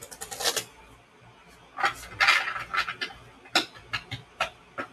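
Tarot cards being shuffled by hand: a quick run of flicking card edges in the first second, a longer rustle of cards sliding together around two seconds in, then a few separate sharp card snaps.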